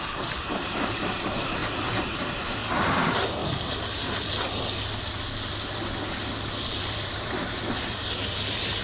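Garden hose spray nozzle spraying water onto compressed coconut coir blocks in a plastic tub: a steady hiss of spray hitting the coir and the tub, soaking the bricks to break them down into growing medium.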